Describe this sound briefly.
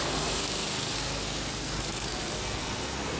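Go-kart engines running around an indoor track, a steady noisy din that swells several times as karts come past and falls away again.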